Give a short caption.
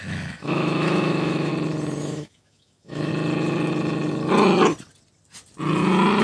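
Poodles growling as they play tug-of-war over a rope toy.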